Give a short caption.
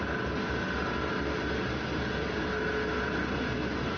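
Tormach CNC lathe turning an aluminium bar.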